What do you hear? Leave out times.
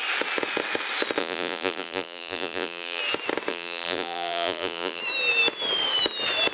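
Aerial fireworks going off without a break: rapid cracks and bangs overlapping, with many whistling shells whose pitch slides downward.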